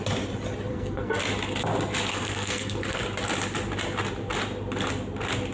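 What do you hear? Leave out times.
Wire whisk beating a flour-and-water batter in a stainless steel bowl: a fast, continuous rattle of wire against metal, with a few louder knocks against the bowl.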